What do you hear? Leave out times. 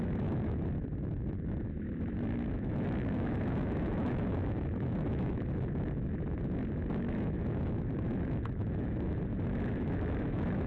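Dirt bike engine running hard on a rough trail, its revs rising and falling with the throttle.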